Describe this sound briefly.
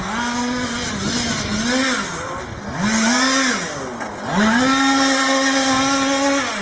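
1/5-scale radio-controlled car's small two-stroke petrol engine at racing speed.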